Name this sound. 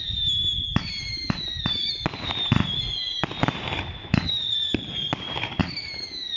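fireworks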